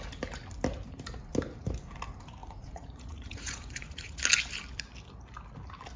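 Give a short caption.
Welsh corgi chewing and crunching pieces of vegetables such as carrot and apple from a plastic slow-feeder bowl. Irregular bites and crunches.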